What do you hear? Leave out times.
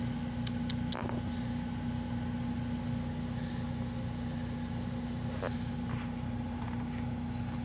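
Kitten purring steadily, a low rhythmic rumble, with a steady hum beneath it.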